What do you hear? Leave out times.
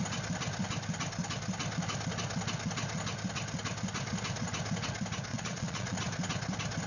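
The 16 hp gasoline engine of a 1907 Waterous horse-drawn fire engine running steadily, with a rapid even beat, while it drives the pump under load, throwing a hose stream of water.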